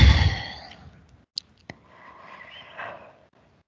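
A person's breathy sigh close to the microphone that starts loud and fades over about a second. It is followed by two faint clicks and a second, softer breath.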